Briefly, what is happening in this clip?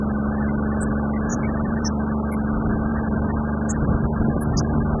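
Drayage truck's diesel engine running steadily.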